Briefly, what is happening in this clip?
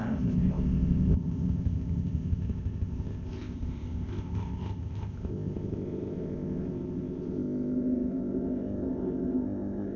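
ATV engine revved hard as the machine churns through a mud hole.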